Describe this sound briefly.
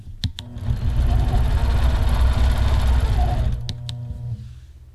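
Longarm quilting machine stitching a seam through canvas, running in two spells.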